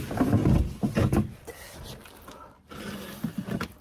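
A garden table being shifted into place on a terrace: a run of knocks and scrapes, loudest in the first second and a half, with a few lighter knocks near the end.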